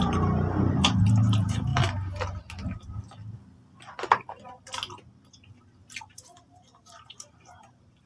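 A person chewing fried chicken with the mouth near the microphone: wet smacking and short crisp clicks. A low hum sounds through the first three seconds, and then the chewing goes on alone.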